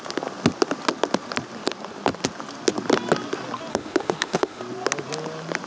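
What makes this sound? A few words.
rain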